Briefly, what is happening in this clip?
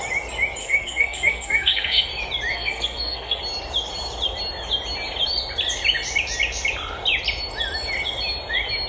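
Small birds chirping and singing in a busy, overlapping chorus of short high calls and trills, over a steady outdoor background hiss.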